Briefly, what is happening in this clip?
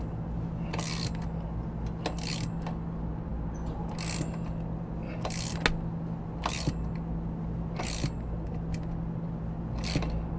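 Socket ratchet wrench tightening the nuts on a SumoSprings bracket over a trailer leaf-spring axle, with a quick burst of ratchet clicks on each back-swing.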